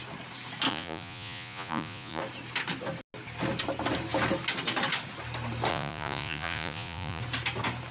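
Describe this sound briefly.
JCB 3DX backhoe loader digging through wet, rocky ground: its diesel engine runs with a steady low hum while the backhoe bucket scrapes and knocks against stones in a rapid, irregular string of clanks.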